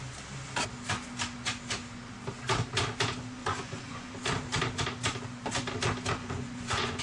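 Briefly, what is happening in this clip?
Kitchen knife dicing an onion on a cutting board.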